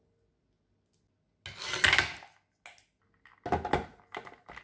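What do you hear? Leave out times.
Countertop blender whirring steadily as it blends banana and milk.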